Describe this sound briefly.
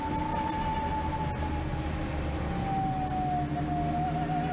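Hydrogen fuel-cell electric race car's electric drivetrain whining, its pitch falling and rising with road speed.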